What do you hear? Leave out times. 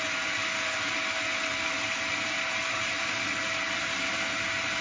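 Electric food processor running steadily, grinding boiled moong dal and potatoes with spices into a thick paste.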